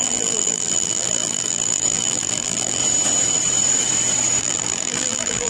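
Double-head gantry CNC tube sheet drilling machine drilling steel plate: a steady, loud machining noise with coolant spray, and a steady high-pitched whine over it.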